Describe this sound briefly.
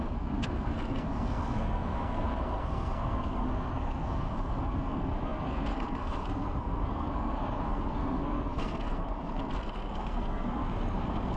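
Steady road and engine noise of a moving motor vehicle, with a low hum that drifts slightly in pitch and a few faint clicks.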